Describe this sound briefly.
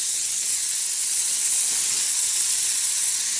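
Gravity-feed paint spray gun with a 1.4 mm nozzle, hissing steadily as compressed air atomises a coat of wet-on-wet primer onto a car door.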